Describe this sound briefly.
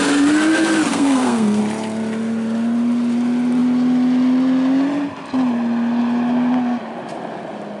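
Two rally cars on a gravel stage, one after the other, each engine accelerating hard, its pitch climbing and dipping at the gear changes.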